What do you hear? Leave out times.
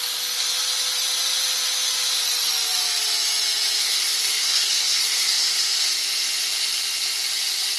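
Angle grinder with an abrasive cutoff wheel starts at once and runs steadily while cutting through a heavy battery cable.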